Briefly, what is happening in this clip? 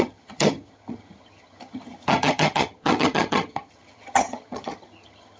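Sharp knocks and bangs.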